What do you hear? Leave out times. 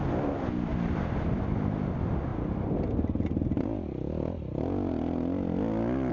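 Motocross bike engine heard from a camera mounted on the bike, revving hard under way.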